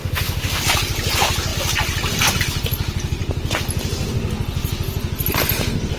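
A small engine running steadily, a low, rapid pulse of about ten beats a second, with a few sharp clicks and knocks over it.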